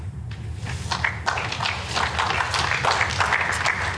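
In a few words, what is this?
applause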